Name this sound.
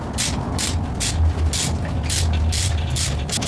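ratchet wrench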